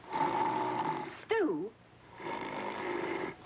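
Man snoring: two long snores with a short whistle between them, about one and a half seconds in, that dips and rises in pitch on the out-breath.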